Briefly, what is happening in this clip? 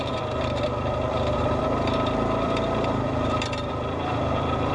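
Off-road vehicle's engine running steadily at low speed while driving a rocky dirt trail, with a few sharp clicks from the ride over rough ground.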